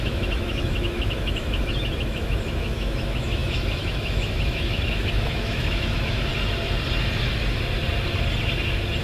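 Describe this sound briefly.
Low, steady rumble of an approaching diesel-hauled freight train led by a Union Pacific SD70ACe-T4 locomotive.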